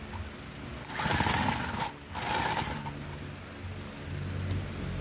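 Cordless drill-driver with a long screwdriver bit whirring in three short bursts as it turns a screw on an amplifier board: a brief one at the start, then two longer ones a little over a second in and around two and a half seconds in.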